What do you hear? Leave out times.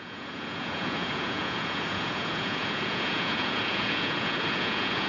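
Strong wind blowing over the microphone, a steady rushing noise.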